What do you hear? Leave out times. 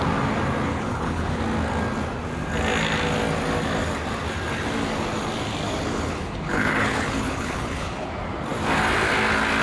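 Road traffic going by, with vehicles passing one after another.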